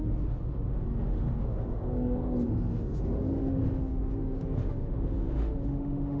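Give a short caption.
In-cabin sound of a 2022 BMW M3 Competition's twin-turbo 3.0-litre straight-six under hard acceleration on track.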